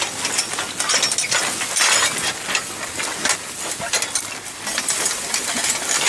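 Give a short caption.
Horse-drawn potato plow being dragged through dry soil: the iron share scraping and crackling through earth and clods, and its chain traces clinking, in many irregular small clicks.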